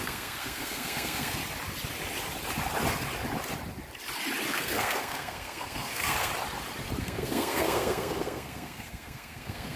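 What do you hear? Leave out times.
Small Atlantic waves breaking at the water's edge and washing up the sand, the wash swelling several times. Wind rumbles on the microphone underneath.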